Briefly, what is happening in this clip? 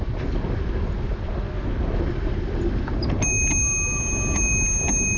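Steady low rumble of a bicycle rolling over pavement, with wind on the microphone.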